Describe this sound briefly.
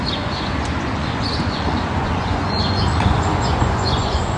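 Garden tool scraping and stirring potting soil in a plastic pot.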